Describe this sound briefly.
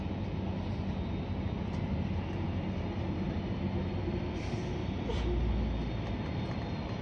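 Steady engine and road noise heard from inside a moving vehicle.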